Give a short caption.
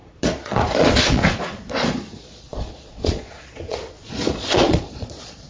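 Paper rustling and sliding as a vinyl LP is slipped into its paper inner sleeve and the sleeve is handled by cotton-gloved hands. The sound comes in short bursts.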